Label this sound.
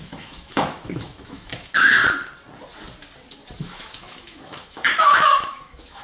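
dog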